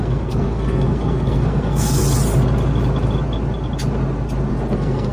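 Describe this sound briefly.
Trabant 601's two-cylinder two-stroke engine running steadily as the car drives, heard from inside the cabin, with a few brief hissing swells.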